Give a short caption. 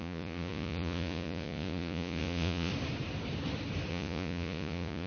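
Subway train running along elevated track, heard from inside the car: a steady rumble of wheels and motors with a few sharp clacks over the rail joints.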